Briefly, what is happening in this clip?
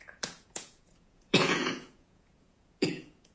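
A woman coughing: two coughs.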